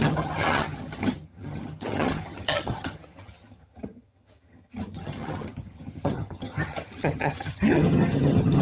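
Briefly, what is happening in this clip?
Cardboard boxes and plastic packaging being handled: rustling, scraping and bumping as boxes are lifted and flaps opened.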